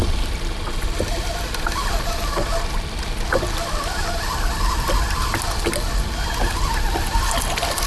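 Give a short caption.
Small waves lapping and slapping against a kayak's hull, with a steady low wind rumble on the microphone and a few small clicks and knocks.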